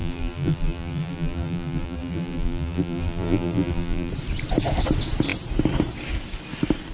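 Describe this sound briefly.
Handling noise from a baitcasting rod and reel during casting and retrieving: irregular knocks and clicks over a low steady hum.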